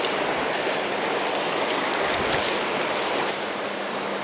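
Steady rush of a fast-flowing river running over shallow riffles.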